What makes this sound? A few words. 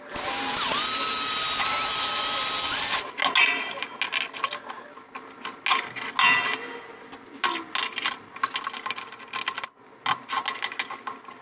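power drill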